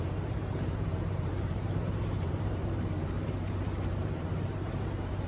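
Small nylon brush scrubbing a motorcycle throttle housing wet with Simple Green: faint, steady scratchy brushing over a low constant hum.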